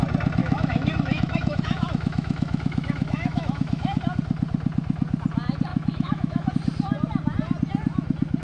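Single-cylinder diesel engine of a two-wheel walking tractor running at a steady idle, a loud even chugging of about six or seven beats a second that cuts off suddenly at the very end.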